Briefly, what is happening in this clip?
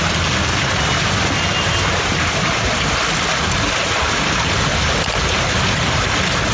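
Water steadily running and trickling into a garden fish pond, with a few short low bumps on the microphone.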